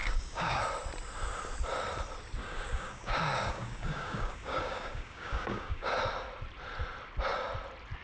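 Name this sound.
breathing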